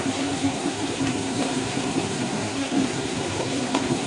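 Steady, even hiss of onion and tomato masala cooking in a pan on the stove.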